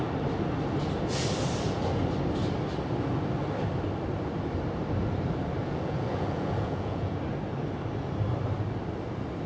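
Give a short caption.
A steady low rumble of background noise.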